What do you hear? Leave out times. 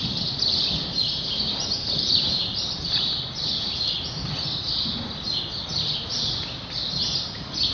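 Small birds chirping in a rapid, unbroken run of short high calls, over the soft low thuds of a horse's hooves trotting on arena sand.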